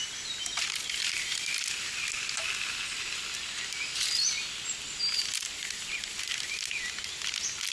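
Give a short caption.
Plastic and foil MRE ration pouches crinkling and rustling as they are handled and torn open, with scattered clicks and birds chirping now and then.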